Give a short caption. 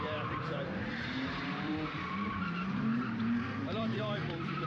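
Drift cars sliding with their tyres squealing, engines revving up and dropping back again and again as they are held sideways through the turns.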